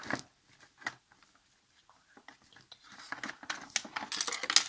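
Rummaging in a wooden drawer of toys: a few sharp knocks and clicks in the first second, then a dense run of rustling and crinkling from about three seconds in.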